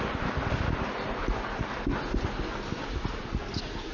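Students knocking on lecture-hall desks, the customary applause at an Austrian university at the end of a lecture: a dense, irregular patter of low knocks, the loudest a little after two seconds in.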